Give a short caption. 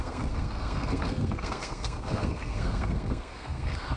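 Mountain bike riding down a rough dirt trail: tyres rolling and the bike rattling, with frequent knocks over bumps, under a heavy rush of wind on the microphone.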